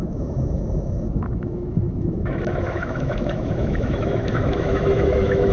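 Underwater ambience: a steady low rumble of water with faint held low tones. About two seconds in, the sound changes abruptly and takes on added hiss and faint crackling ticks.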